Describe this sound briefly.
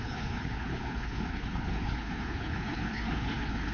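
Steady road traffic noise of a busy city avenue, a continuous rumble of passing vehicles with no single event standing out.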